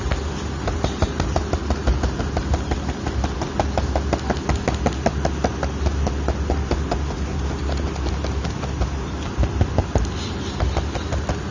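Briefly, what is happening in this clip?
Bundle of cotton swabs dabbing paint dots onto paper.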